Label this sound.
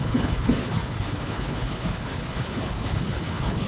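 pencil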